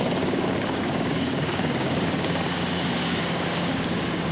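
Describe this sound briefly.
Helicopter turbine whine and rotor noise as a medium twin-turbine helicopter hovers and sets down on a ship's helicopter deck.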